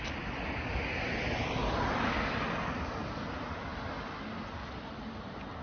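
A car passing on the road, its tyre and engine noise swelling to its loudest about two seconds in and then fading away.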